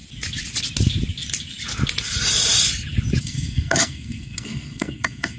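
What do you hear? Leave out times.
Cleaver chopping a minced meat mixture on a thick wooden chopping block: a few scattered knocks.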